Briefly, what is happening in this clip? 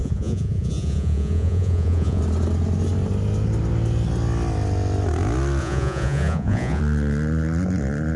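Dirt bike engines running close by, idling and being revved.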